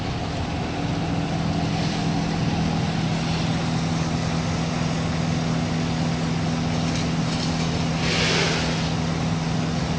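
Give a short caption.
6.2-litre direct-injection marine V8 idling steadily on a test stand.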